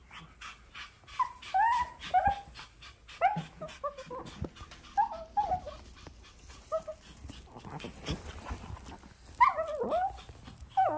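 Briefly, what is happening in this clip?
Maltese puppy whimpering and yipping in many short, high cries that bend in pitch, ending in a longer, wavering whine: a dog's distress at its owner leaving.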